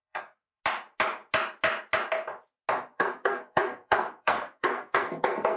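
Round wooden carver's mallet driving a chisel into timber: about sixteen sharp blows, roughly three a second, with a short pause partway through.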